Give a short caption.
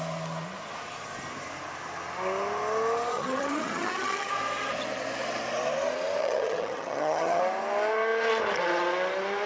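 Ferrari sports car exhausts in a string of short takes: engines revving and accelerating away, the engine note climbing and dropping back through the gears several times.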